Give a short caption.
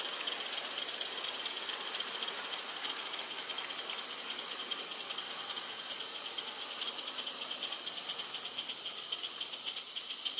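2.5-inch gauge LBSC 'Ayesha' live steam locomotive running along the track, heard close up.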